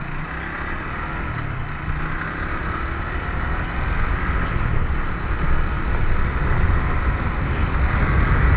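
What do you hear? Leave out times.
Suzuki sport motorcycle riding along at road speed: the engine runs steadily under a heavy, constant rumble of wind on the microphone, with a few brief louder knocks or gusts.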